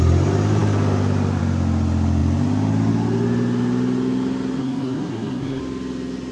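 Kawasaki Mule Pro-FXT side-by-side's 812 cc three-cylinder engine pulling away. Its pitch rises about two and a half seconds in, then holds steady and slowly fades as the vehicle drives off.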